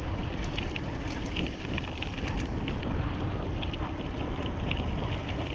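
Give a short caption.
Mountain bike descending a rough asphalt track: wind buffeting the microphone over a steady rumble of tyres on the road, with frequent small clicks and rattles from the bike.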